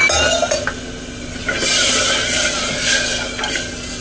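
A few sharp metal clinks in the first second, then a ladle stirring the watery masala and macaroni in an aluminium pressure cooker, with light scraping against the pot.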